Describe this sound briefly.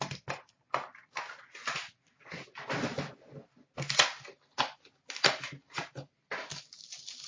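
Plastic wrapping being torn and crinkled as a sealed box of trading cards is unwrapped and opened: irregular rustling and tearing sounds.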